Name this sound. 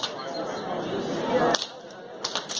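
gunshot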